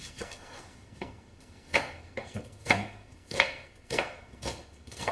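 Large kitchen knife chopping a red onion on a wooden cutting board: a run of sharp knocks of the blade on the board. They are light at first, then firmer and evenly paced at about one and a half strokes a second from about one and a half seconds in.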